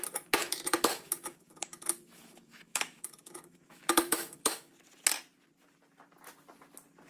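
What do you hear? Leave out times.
Steel transfer punches clinking and tapping in the bolt holes of a steel riser ring while hole positions are marked through onto the new block.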